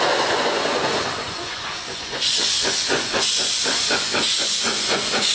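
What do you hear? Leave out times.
AC16 class 221A steam locomotive, a 2-8-2, working hard with a train: a steady rhythm of exhaust chuffs that quickens as it approaches, over steam hissing from the cylinder drain cocks.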